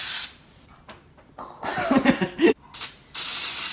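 Aerosol can of Pam cooking spray hissing as it greases loaf pans: the first spray stops about half a second in, and a second spray starts a little after three seconds in.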